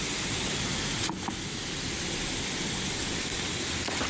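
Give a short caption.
Scrap metal being pulled off a fishing magnet by gloved hands, giving a few sharp clinks.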